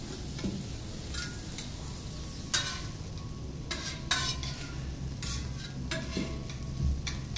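Metal spatula scraping and clinking on a teppanyaki flat-top griddle, several short sharp strokes as food is pushed and lifted, with food sizzling over a low steady hum.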